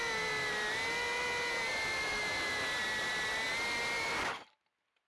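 Small multirotor drone's electric motors and propellers whining, pitch wavering slightly, then cutting off abruptly about four seconds in as the drone sets down and its motors stop. A few faint ticks follow.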